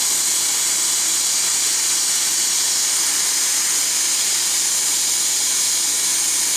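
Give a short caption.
Dental equipment running with a steady, unbroken high hiss and whir, of the kind made by a dental laser's air-water spray and the suction working together.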